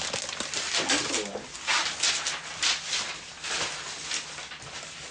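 Light handling noise at a counter: scattered rustles and clicks as things are picked up and moved. About a second in there is a brief low, pitched hum-like sound.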